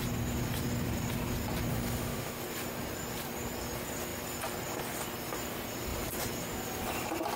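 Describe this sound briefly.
Light clicks and taps of plastic string-trimmer parts being handled.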